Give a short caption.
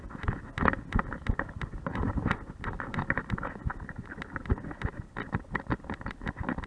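Action camera on a running dog's harness, jostled with every stride: a rapid, irregular stream of knocks, with fur and harness rubbing against the microphone.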